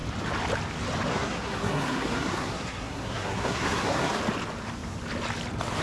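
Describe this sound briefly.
Small waves breaking and washing over sand and pebbles right at the shoreline.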